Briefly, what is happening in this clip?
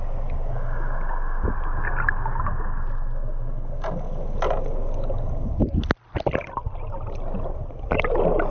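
Boat engine running steadily, with irregular knocks and splashing of water against the hull.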